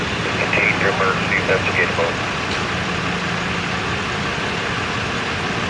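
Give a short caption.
Ambulance engines idling steadily with a low hum.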